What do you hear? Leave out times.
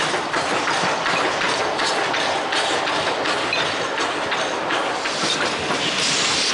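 Polish 0-8-0 tank steam locomotive No. 5485 working along the line, with a steady run of exhaust beats and wheel and rod clatter.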